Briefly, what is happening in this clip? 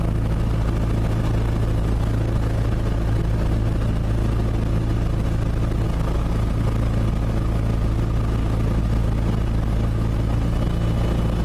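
Cessna 172's piston engine and propeller droning steadily, heard from inside the cabin.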